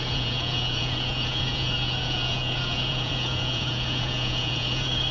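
Steady road and engine noise of a car cruising at highway speed, heard from inside the cabin, with a constant low hum underneath.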